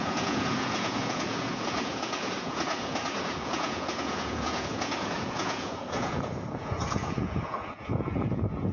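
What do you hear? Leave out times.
A passing passenger train's horn sounds three blasts as it approaches.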